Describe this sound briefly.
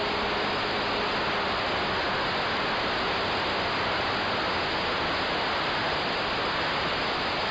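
Steady rush of wind and propeller heard from on board a radio-controlled model Sopwith Pup in flight, with a faint engine tone that wavers.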